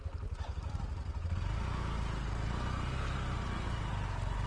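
Motorcycle engine running at low revs with an even putter, then opened up and running harder and steadier about one and a half seconds in.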